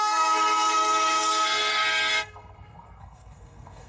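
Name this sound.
diesel locomotive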